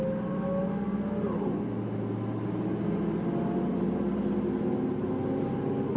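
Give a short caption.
Isuzu Erga Mio city bus's diesel engine heard from inside the cabin, pulling away and accelerating.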